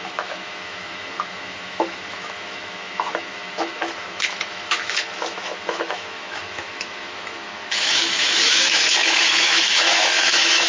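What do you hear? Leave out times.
Scattered knocks and clicks of objects being handled and set down on a wooden board.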